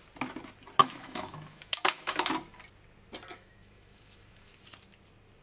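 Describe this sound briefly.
Plastic lab-ware handling on a bench.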